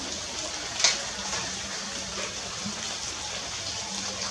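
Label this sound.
background noise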